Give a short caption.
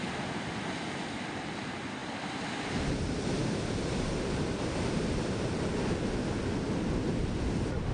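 Ocean surf breaking on a beach, a steady rushing wash, with wind rumbling on the microphone.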